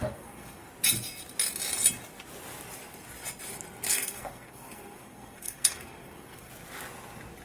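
A handful of short, light clinks and rustles, spaced irregularly, from small potatoes, their bag and a chef's knife being handled on a kitchen counter.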